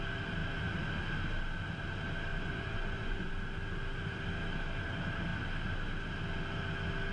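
Steady cockpit noise of a Beechcraft Premier I business jet taxiing slowly on its idling Williams FJ44 turbofans: a low rumble under an even, high, steady whine.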